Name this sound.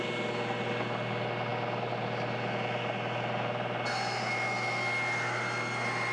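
table saw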